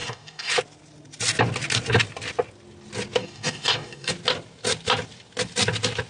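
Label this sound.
knife chopping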